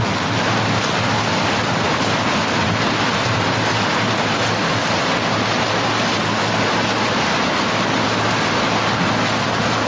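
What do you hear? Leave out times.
Steady wash of water noise from swimmers splashing through butterfly strokes in an indoor pool hall, over a low steady hum.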